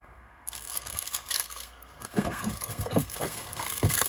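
Crinkling and rustling of a plastic bag and plastic funnel being handled, with irregular clicks and rubs that grow louder and busier about halfway through.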